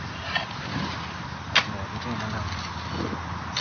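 A metal hoe chopping into hard, compacted soil: one sharp strike a little under two seconds in.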